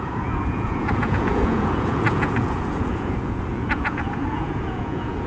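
Gulls calling: several short, sharp cries, the first falling in pitch just at the start and more around one and a half and three and a half seconds in, over a steady low rush.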